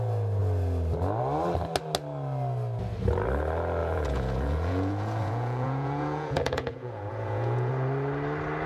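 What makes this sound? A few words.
car exhaust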